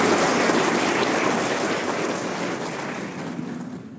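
An audience applauding, loud at first and fading away toward the end.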